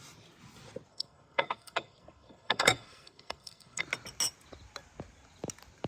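A metal spoon clinking and tapping against a cut-glass jam bowl and china dishes as jam is served. It is an irregular run of sharp clicks, the loudest a quick cluster about two and a half seconds in, and a few leave a brief glassy ring.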